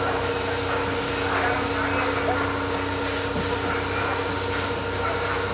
Spain, Sóller, Ferrocarril de Sóller - Vents ferroviaires / Rail winds (3)
Departure in station.